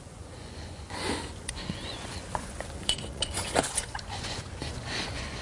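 Water splashing and sloshing as a bream is lowered by hand over the side of a boat into the river, with a few sharp clicks and knocks of handling about three to three and a half seconds in.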